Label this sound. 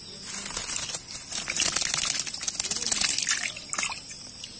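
water splashing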